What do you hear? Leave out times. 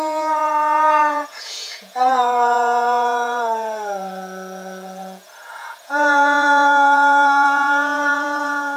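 A solo male voice singing a cappella.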